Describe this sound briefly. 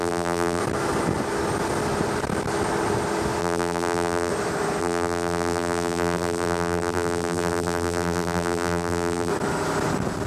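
Long-tail boat's engine running steadily at cruising speed: a loud, even drone with a faint high whine that drifts slowly lower.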